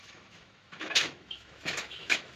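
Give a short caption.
Cordless drill/driver driving a self-drilling tek screw through corrugated metal roofing sheet: a few sharp knocks first.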